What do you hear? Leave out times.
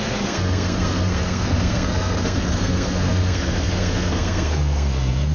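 Amphibious all-terrain vehicle's engine running under load as it crosses a water channel, over a steady rushing noise.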